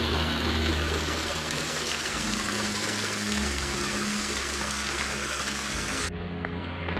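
Small mountain stream trickling and splashing over granite rocks in a steady rush of water. About six seconds in, the sound drops abruptly to a quieter, duller background.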